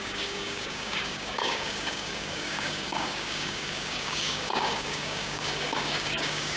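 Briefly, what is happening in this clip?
Tennis ball struck back and forth by racquets in a clay-court baseline rally.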